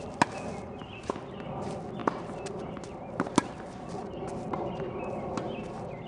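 Tennis balls struck by rackets and bouncing on a hard court during a rally: sharp pops every second or so, some close and loud, others faint from the far end, with a quick pair just before the near player's forehand.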